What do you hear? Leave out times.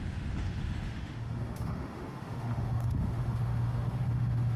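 A low engine hum from a motor vehicle over a constant outdoor rush of noise.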